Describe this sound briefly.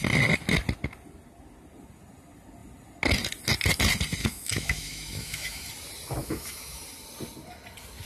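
Car loudspeaker with a blown voice coil crackling and clicking irregularly in clusters.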